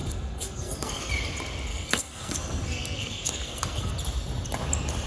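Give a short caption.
Badminton rally on a wooden indoor court: sharp racket-on-shuttlecock hits and footfalls, with short high shoe squeaks, echoing in a large hall.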